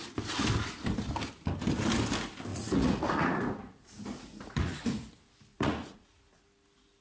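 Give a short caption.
Cardboard shipping box being handled and opened: the flaps rustle and scrape as a hard plastic tool case is slid out.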